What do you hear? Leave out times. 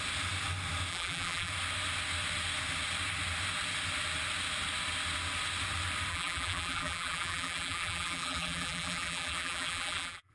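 Two-stroke snowmobile engines.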